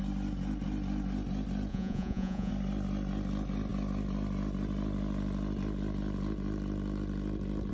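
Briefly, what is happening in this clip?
A Lamborghini Aventador's V12 runs steadily.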